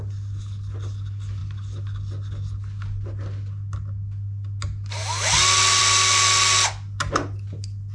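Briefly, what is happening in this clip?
Cordless electric screwdriver running at a steady pitch, backing out screws from the RC buggy's front shock mounts.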